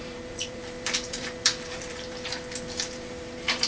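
Steady hum of a Little Giant egg incubator's fan motor, with irregular light clicks and taps as water is added to the incubator's humidity channels.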